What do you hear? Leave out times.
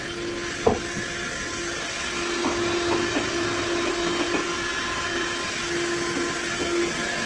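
Handheld vacuum cleaner running with a steady motor whine.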